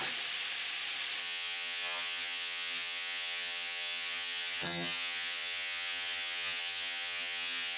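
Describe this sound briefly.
Small-cut marinated beef fillet frying in hot oil in a pan, a steady loud sizzle, with four short knocks spread through it.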